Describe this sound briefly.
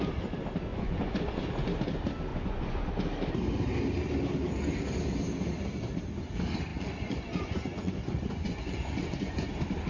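Heritage train hauled by a diesel locomotive passing close by, with a steady run of wheels clicking over the rail joints.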